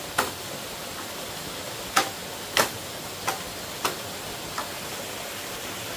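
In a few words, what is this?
knocks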